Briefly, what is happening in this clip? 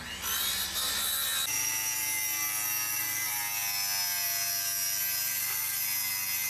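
A corded angle grinder cutting and grinding the steel floor plate of a truck's cargo bed, a loud harsh whine that wavers in pitch as the disc bites.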